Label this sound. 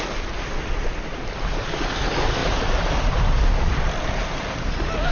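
wind and waves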